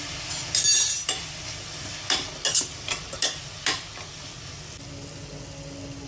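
A metal spatula stirring vegetables in a pressure cooker pan: a short scrape about a second in, then about six sharp clinks of the spatula knocking against the pot, over a steady low hum.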